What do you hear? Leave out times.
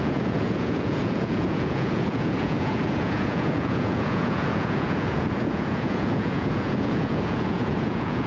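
Steady road noise of a car cruising at highway speed: tyre noise on concrete pavement mixed with wind rush, unchanging throughout.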